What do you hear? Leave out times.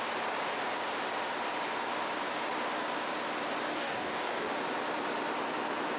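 Weaving looms in a mill running at full speed: a loud, steady, dense mechanical din with a faint constant hum.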